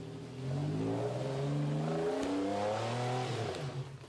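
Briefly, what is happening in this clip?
Off-road 4x4's engine revving hard under load on a steep muddy climb, its pitch climbing in surges.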